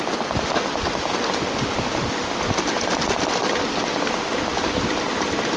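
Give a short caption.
Bicycle rolling over brick paving, heard from the handlebars: a steady rush full of small rattles and clicks from the handlebar bag and mount.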